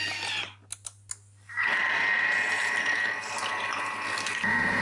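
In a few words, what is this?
food processor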